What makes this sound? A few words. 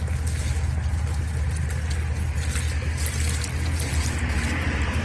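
liquid pouring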